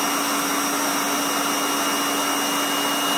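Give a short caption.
Intex AC electric air pump running steadily as it inflates an exercise ball, an even motor whine over a rush of air.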